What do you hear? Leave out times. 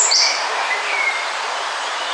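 Outdoor ambience of many small birds calling and singing over a steady background hiss.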